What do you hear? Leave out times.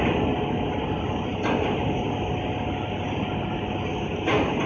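Large hydraulic cold forging press running through its stroke: a steady hydraulic power-unit and machinery noise, with several sharp metallic knocks.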